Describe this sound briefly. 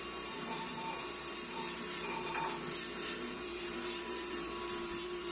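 Electric motor driving an abrasive polishing wheel on a tapered spindle, running with a steady whine while a steel part is held against it and ground, throwing sparks. This is the polishing of the steel before bluing.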